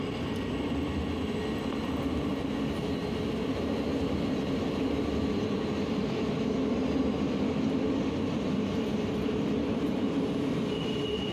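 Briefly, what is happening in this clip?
Madrid Metro electric train in an underground station: a steady rumble throughout.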